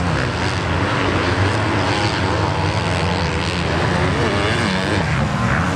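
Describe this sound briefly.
Several motocross bikes running on a sand track, their engines revving up and down so the pitch keeps rising and falling, more than one engine at a time.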